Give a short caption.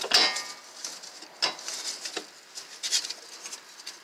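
Irregular metallic clinks, scrapes and rattles of a new CV axle, its fittings and hand tools being handled while the axle is fitted into the wheel hub. They come in bursts with quiet gaps.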